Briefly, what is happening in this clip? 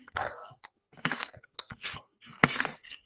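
A metal spoon scooping and scraping through gelatin in a plastic bowl, mixed with close chewing and eating sounds.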